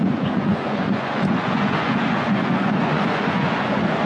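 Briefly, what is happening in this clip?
Stadium crowd noise from a football match: a steady din from the stands with a regular low pulse, with no single event standing out.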